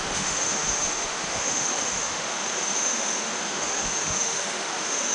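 Steady rush of flowing river water, with a constant high-pitched insect drone over it and a few low bumps.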